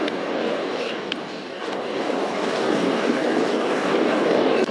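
Steady rush of wind on the microphone mixed with breaking surf, growing a little louder about halfway through, with a few faint clicks.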